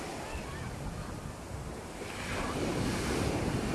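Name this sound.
ocean waves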